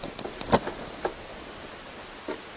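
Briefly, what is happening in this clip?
Irregular light clicks and ticks of a screwdriver and small parts against the plastic rudder control handle mount of a kayak.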